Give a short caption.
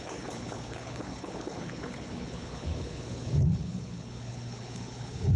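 A crowd clapping, a dense crackling patter after a speech ends.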